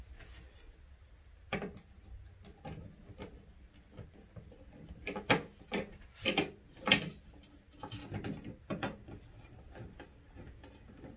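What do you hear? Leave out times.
Scattered light clicks, taps and knocks as a mirror-mounting bracket and its screws are handled and held against the wall.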